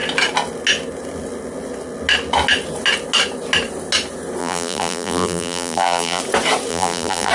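Chopped garlic sizzling in hot oil in a nonstick frying pan as it is sautéed, stirred with a wooden spoon that taps and scrapes against the pan in a run of sharp knocks. The sizzle and stirring grow busier in the last couple of seconds.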